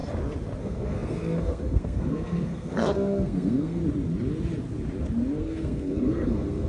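Jet ski engines revving, their pitch rising and falling over and over as the craft speed up and turn on the water, with a short sharp burst of noise about three seconds in.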